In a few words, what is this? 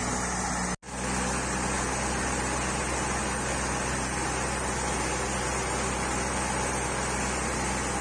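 thresher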